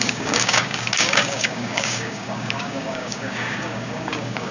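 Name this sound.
paper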